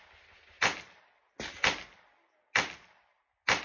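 Gunshots from other guns on the range, not the suppressed rifle in view: six sharp cracks roughly a second apart, two of them close together near the middle, each with a brief echoing tail.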